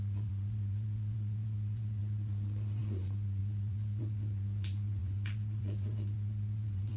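Steady low electrical hum, with a few faint scratches and light taps from small hand work on the glider's fabric covering.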